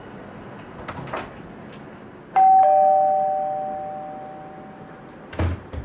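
Doorbell chiming a two-note ding-dong, a higher note then a lower one, fading away over about three seconds. A short thump follows near the end.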